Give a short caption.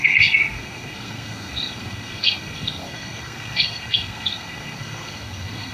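Yellow-vented bulbul (trucukan) giving faint short chirps.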